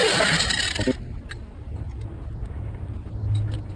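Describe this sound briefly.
Electric angle grinder with an abrasive disc grinding small metal plates, a steady motor whine under a harsh grinding hiss.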